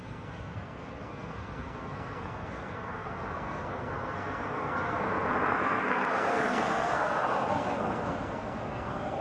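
Freight train rolling past with a steady rumble. A louder passing vehicle swells over it, loudest about five and a half to six and a half seconds in, its pitch falling as it goes by, then fades.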